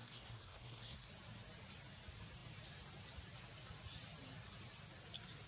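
Insect chorus, crickets or cicadas, making one unbroken high-pitched drone, over a steady low rumble.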